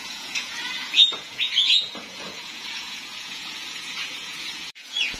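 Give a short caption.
Steady trickle of water running down an artificial rock waterfall in an aviary, with short high bird chirps a few times.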